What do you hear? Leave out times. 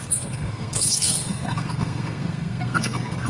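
Young macaques squealing in a string of short, high-pitched bursts.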